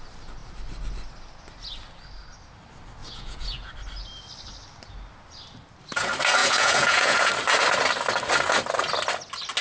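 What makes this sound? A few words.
charcoal fire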